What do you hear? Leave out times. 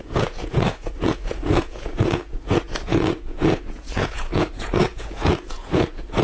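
Lumps of frozen shaved ice being bitten and chewed.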